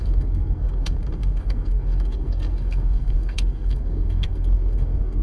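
Car cabin noise inside a slow-moving vehicle: a steady low engine and road rumble, with scattered small clicks and rattles.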